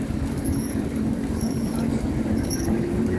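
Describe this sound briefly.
Distant jet ski engine running: a steady drone.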